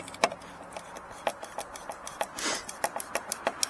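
Small irregular clicks and ticks from a screwdriver turning the screws of a chrome cab marker light and from the metal light housing being handled. The clicks come faster near the end.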